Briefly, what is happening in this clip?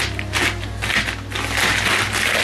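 Plastic wrapping crinkling and rustling in irregular bursts with small clicks as a soundbar section is pulled out of its protective sleeve.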